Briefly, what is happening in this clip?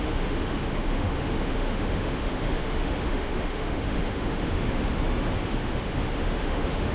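Loud, steady wind rush on the microphone of a motorcycle at highway speed.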